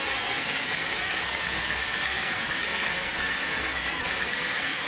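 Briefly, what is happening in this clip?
Band sawmill running, its blade cutting lengthwise through a large block of dry hardwood, a steady machine noise with a high whine held throughout.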